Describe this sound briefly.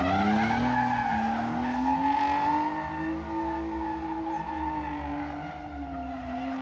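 Drift car's engine held at high revs as the car slides, with tyre noise underneath.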